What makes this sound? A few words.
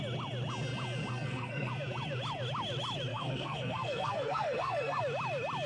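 siren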